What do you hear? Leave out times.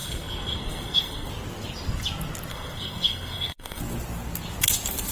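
Outdoor ambience.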